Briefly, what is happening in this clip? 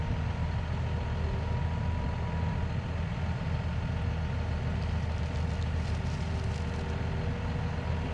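Diesel engines of a John Deere tractor and an excavator running steadily.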